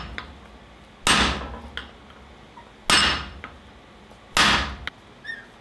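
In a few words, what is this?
hammer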